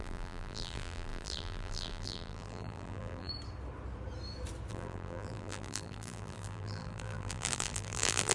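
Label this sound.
gas torch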